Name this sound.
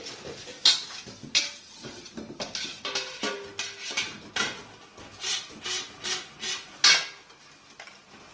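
pot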